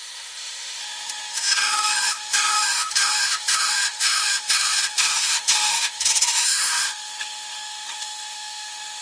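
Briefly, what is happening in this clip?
Wood lathe starting up.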